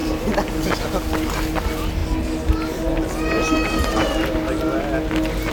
Innstraße, Innsbruck, Österreich - Musikminiaturen vogelweide
vogelweide, waltherpark, st. Nikolaus, mariahilf, innsbruck, stadtpotentiale 2017, bird lab, mapping waltherpark realities, kulturverein vogelweide, veranstaltung 10 musikminaturen von studenten des konz Innsbruck